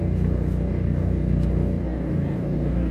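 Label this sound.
engine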